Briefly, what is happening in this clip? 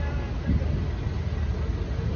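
Busy city street sound: people talking among a crowd over a steady low traffic rumble, cutting in abruptly a moment in.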